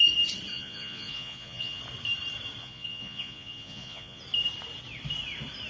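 Insects trilling steadily in a high, pulsing chorus, with a few short falling bird calls in the second half. A sharp click comes about a quarter of a second in.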